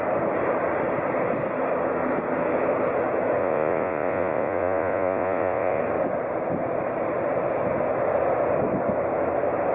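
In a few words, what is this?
jet engine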